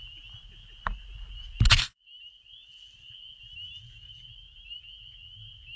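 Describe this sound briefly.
A dense chorus of spring peepers: many overlapping high-pitched peeps merging into a steady shrill.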